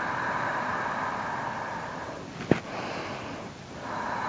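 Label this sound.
breathing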